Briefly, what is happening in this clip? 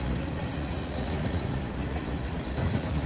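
Empty steel coal hopper cars of a freight train rolling past at speed: a steady rumble of steel wheels on the rail, with clatter and sharp clicks from wheels and couplers at intervals.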